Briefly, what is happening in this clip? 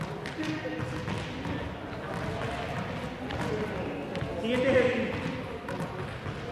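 People talking in a large sports hall, with frequent short thuds and bounces against the floor.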